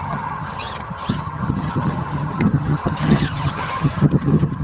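Wind buffeting the microphone in irregular gusts, growing stronger after about a second, with a few brief scrapes and rustles on top.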